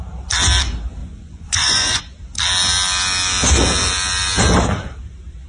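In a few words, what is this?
hair trimmer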